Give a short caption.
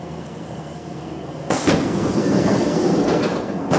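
Kintetsu 7000-series train's Mitsubishi IGBT-VVVF inverter and traction motors whining down in pitch under braking as the train slows to a stop at a station.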